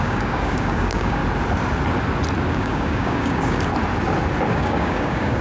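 Steady low outdoor background rumble, with a faint click about half a second in and a few softer ticks.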